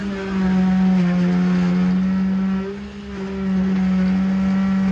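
Concrete poker vibrator running, a steady high-pitched motor hum whose pitch drops slightly about a second in as its load changes.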